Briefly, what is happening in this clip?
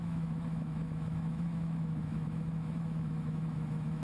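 Blade 350 QX quadcopter's brushless motors and propellers humming steadily in flight, heard loud and close from its onboard camera over a whirring hiss.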